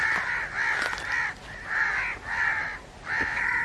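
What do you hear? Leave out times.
A flock of crows cawing continuously, many calls overlapping into a steady din.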